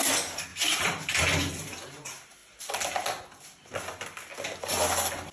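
Scuffling and rattling as an angry cat is wrestled out of a plastic pet carrier with thick protective gloves, in several short, irregular bursts.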